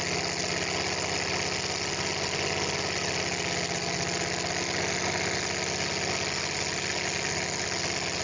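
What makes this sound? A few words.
truck engine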